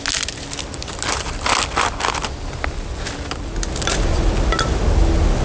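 Dry tinder and split kindling sticks being handled and laid for a fire, with several sharp wooden clicks and crinkles in the first half. A low rumble comes in from about three and a half seconds in.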